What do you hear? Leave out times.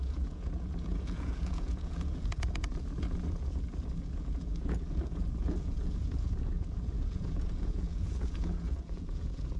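Steady low rumble of riding an e-bike: wind buffeting the microphone and rolling noise, with a steady low hum underneath and a few light clicks.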